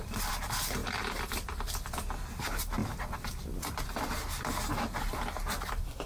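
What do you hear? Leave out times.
A kraft-paper envelope being slid out of a translucent plastic document case and pushed back in, with scraping and rustling of paper on plastic and small handling clicks throughout.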